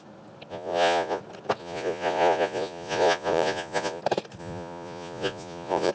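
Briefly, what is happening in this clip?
A small screwdriver working screws out of a robot vacuum's plastic housing: faint, irregular light clicks and knocks of the bit and the plastic being handled.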